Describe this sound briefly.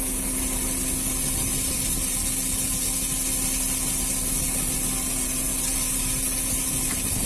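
Fishing boat's engine running steadily.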